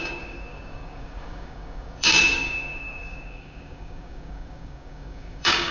Sound effects > Objects / House appliances
Hitting metal object in basement 2
Hitting a random metal object in my apartment building's basement.
Metallic, Hit, Metal